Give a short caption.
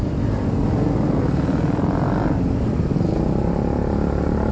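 Motorcycle engine running under way at riding speed, as heard from the saddle.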